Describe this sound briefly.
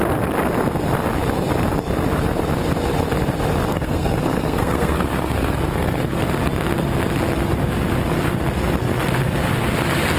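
MikroKopter hexacopter's six electric motors and propellers running in flight: a steady buzzing drone that shifts a little in pitch as the craft manoeuvres, with wind noise on the microphone.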